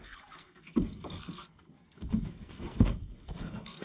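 Noise of a small boat at sea: wind and water haze with irregular low thumps, the loudest about three seconds in.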